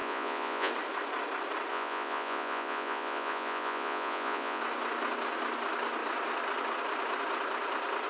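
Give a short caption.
Crane engine running steadily as it hoists a boat out of the water.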